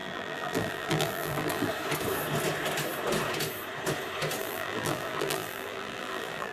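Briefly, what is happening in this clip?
A two-drum risograph starts and prints a single two-layer sheet.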